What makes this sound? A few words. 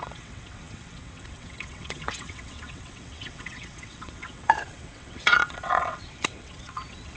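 pouring water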